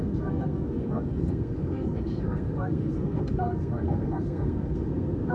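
Steady cabin rumble of an Airbus A319-132's IAE V2500 engines and airflow, heard inside the cabin from a seat over the wing during the climb after takeoff. A faint flight-attendant announcement runs over it through the PA.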